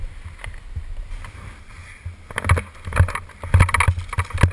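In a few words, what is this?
skis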